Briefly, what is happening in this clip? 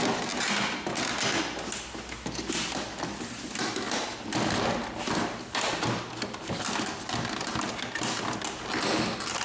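Plastic clicks, knocks and rattles of an Epson XP-2100 printer's scanner unit being fitted onto the printer body and worked into place: an irregular series of sharp taps.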